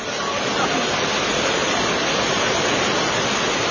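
Fast-flowing floodwater rushing in a steady, dense noise that builds up over the first second and then holds.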